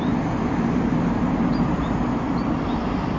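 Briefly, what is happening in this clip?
GE C36-7i diesel locomotive running at a distance, a steady low drone, with small birds giving short high chirps now and then.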